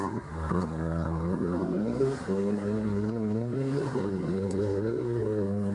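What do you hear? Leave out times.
A rally car's engine revving hard out of sight, its pitch climbing and dropping again and again as it changes gear.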